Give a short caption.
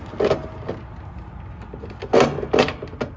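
Insulated electrical wires being handled and fed through a knockout into a metal breaker panel: scattered sharp clicks and taps of wire against the steel enclosure.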